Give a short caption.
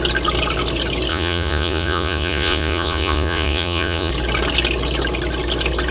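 Aquarium water bubbling steadily from a rising column of air bubbles, over a steady low hum.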